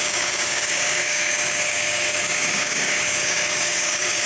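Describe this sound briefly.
DYC Dip Sprayer's turbine running steadily: a constant whine over a rush of air through the hose and spray gun while thinned Plasti Dip is sprayed.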